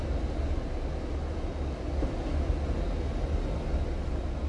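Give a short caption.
Cabin noise on board a moving double-decker bus.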